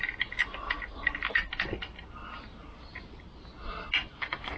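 Irregular light metallic clicks and taps as a Lambretta stator plate and its screws are handled and pushed into place inside the magneto housing.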